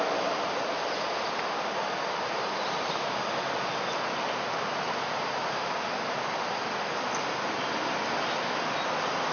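Steady chorus of insects: a continuous high-pitched hum that does not change, over an even background hiss.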